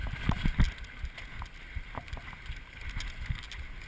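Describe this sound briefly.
Mountain bike ridden over a rough dirt trail: a continuous low rumble of tyres and wind on the microphone, broken by frequent knocks and rattles as the bike jolts over bumps.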